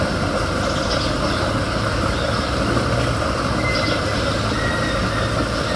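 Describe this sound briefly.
Steady rushing and rumbling of floodwater draining into a curbside culvert pipe.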